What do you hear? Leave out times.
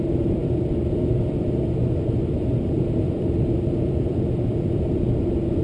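Boeing 747-400's General Electric CF6-80C2 turbofan engines at taxi power, heard from inside the cabin.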